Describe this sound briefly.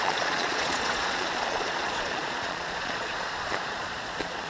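Rocky mountain stream rushing over stones, a steady hiss of running water.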